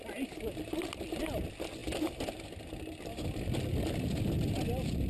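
Mountain bike rolling down a wet cobbled track: a rough rumble and rattle of tyres over the stones, growing louder in the second half.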